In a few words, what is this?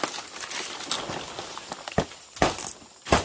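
machete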